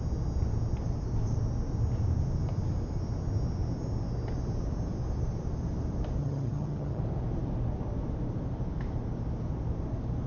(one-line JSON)
{"title": "Lyndale, Minneapolis, MN, USA - cicada arriving flights minneapolis", "date": "2019-09-02 10:18:00", "description": "cicada arriving flights summer Minneapolis 20190902", "latitude": "44.94", "longitude": "-93.29", "altitude": "266", "timezone": "America/Chicago"}